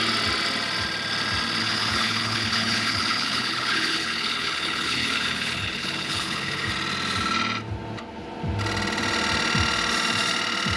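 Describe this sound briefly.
Geiger G25 wood lathe spinning an applewood blank while a hand-held turning tool cuts into it: a steady, loud scraping hiss of the cut over the lathe's hum.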